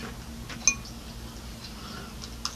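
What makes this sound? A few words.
fork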